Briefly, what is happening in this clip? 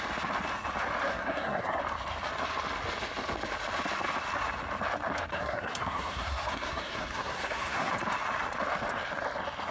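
A three-wheeled electric scooter running over loose sandy dirt, its tyres scrubbing and skidding through tight turns.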